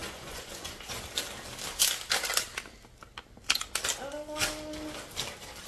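Plastic grocery packaging and bags rustling and crinkling in short, irregular bursts as items are handled and pulled out. A brief, steady hummed voice sound comes in about four seconds in.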